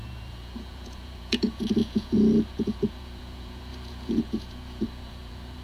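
Hard drive with corrupted firmware running: a steady spindle hum with short bursts of head-seek chatter, about one and a half to three seconds in and again around four and a half seconds. It sounds like a healthy drive, though the firmware corruption keeps the computer from detecting it.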